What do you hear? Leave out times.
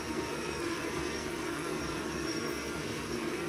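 A kitchen appliance running with a steady whir.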